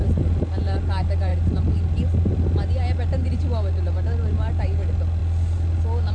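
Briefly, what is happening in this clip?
A speedboat's engine runs under way with a loud, steady low drone, and a woman talks over it throughout.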